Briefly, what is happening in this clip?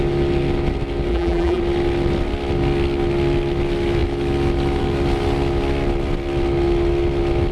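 Yamaha Mio scooter engine, bored up to 130 cc, running steadily while the scooter cruises.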